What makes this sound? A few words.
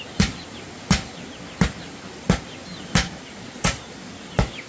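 tool strikes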